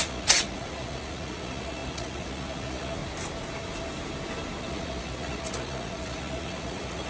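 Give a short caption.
Steady background rumble with a faint constant hum, broken by a few brief clicks and rustles of handling.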